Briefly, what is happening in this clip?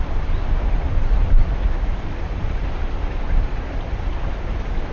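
Wind buffeting the microphone: a steady rushing hiss with an uneven low rumble.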